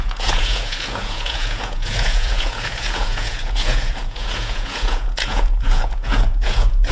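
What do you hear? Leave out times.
A spatula stirring and scraping a crumbly mix of chopped pecans, graham cracker crumbs and brown sugar around a large bowl. It is a dry, gritty rustle in uneven strokes, as the dry ingredients are worked together and the brown sugar is broken up.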